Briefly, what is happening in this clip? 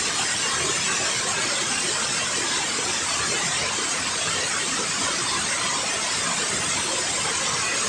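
Steady rush of river water falling over a concrete dam spillway, an even hiss weighted toward the high end.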